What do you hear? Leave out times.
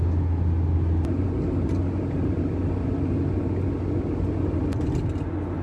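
A vehicle on the move.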